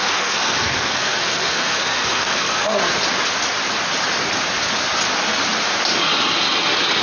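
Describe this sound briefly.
Heavy rain falling steadily.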